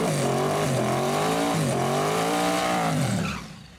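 Car engine revving, its pitch climbing and dropping about three times over a steady hiss, then dying away about three and a half seconds in.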